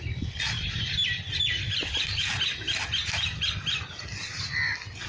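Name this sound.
birds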